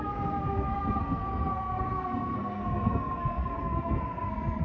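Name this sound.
siren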